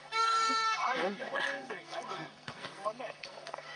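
Men's voices at the edge of a football pitch: a loud, drawn-out shout about half a second in, then scattered talk. There is one sharp knock just past the middle.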